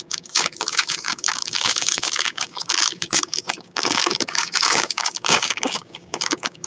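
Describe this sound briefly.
Foil trading-card pack being torn open and crinkled by hand: a dense run of sharp crackles and rustles with a few short pauses.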